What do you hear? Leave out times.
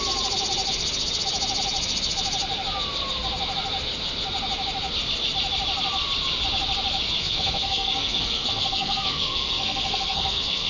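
Dense, steady chorus of insects chirping in fast pulses.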